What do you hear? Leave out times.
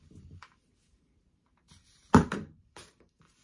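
Plastic clicks, scrapes and knocks of a toy air-pump foam-ball blaster being handled and loaded, broken by a few loud sharp pops.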